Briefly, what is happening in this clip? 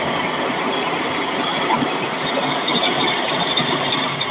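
Drill press running steadily, its bit drilling into a semi-truck clutch disc.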